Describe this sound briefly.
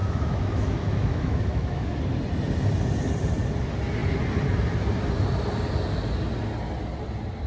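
RER electric commuter train running through a station at speed.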